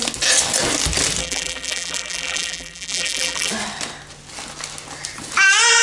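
Wrapping on a boxed set of children's board books crinkling and tearing as it is pulled open, in irregular bursts. About five and a half seconds in, a baby lets out a loud, held yell, louder than the unwrapping.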